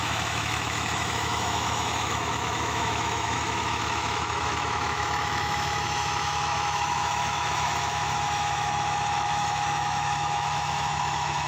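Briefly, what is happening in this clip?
Diesel engine of a Powertrac tractor running steadily while pulling a seed planter through the field.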